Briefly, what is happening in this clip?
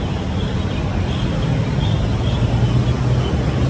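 City street traffic: a steady low hum of passing cars and engines.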